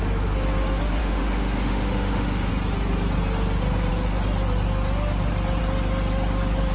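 An engine running steadily at constant speed, a loud, even low drone that does not change.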